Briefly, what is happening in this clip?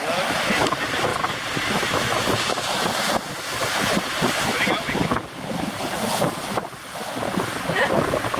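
Strong wind buffeting the microphone over the steady wash of breaking surf, gusting unevenly throughout.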